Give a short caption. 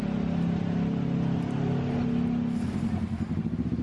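Engine of a vehicle idling close by in slow traffic.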